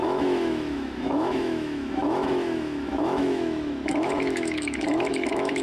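Dodge Challenger's V8 engine being revved in repeated throttle blips as it drives off, about once a second. Each rev climbs quickly and falls away.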